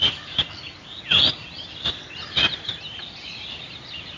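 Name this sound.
ambience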